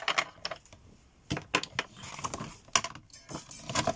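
Irregular light clicks and taps of a plastic Fiskars paper trimmer and cardstock being handled and shifted on a cutting mat, in short clusters with brief pauses.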